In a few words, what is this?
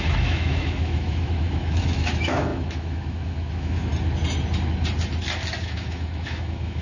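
engine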